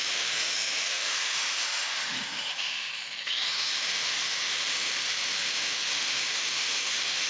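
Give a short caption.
Corded angle grinder running a bristle disc against a metal drill-press cover plate, a steady high abrasive hiss over the motor's hum, stripping paint and rust.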